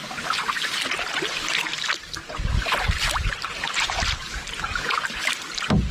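Paddling a pack canoe through calm shallow water: small splashes and drips from a double-bladed paddle, with one louder dull knock near the end.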